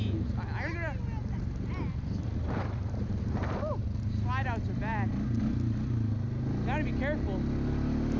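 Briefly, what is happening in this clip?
Four-wheeler (ATV) engine revving under load on a hill climb, its pitch rising and falling repeatedly as the throttle is worked.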